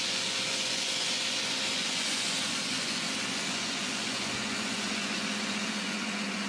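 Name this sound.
crane engine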